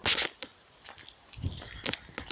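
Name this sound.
footsteps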